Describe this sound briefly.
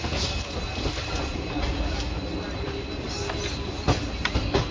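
Indian Railways express train running through a station yard, heard from an open coach door: a steady rumble of the wheels on the track with irregular sharp clicks as they cross rail joints and points, and a thin steady high tone.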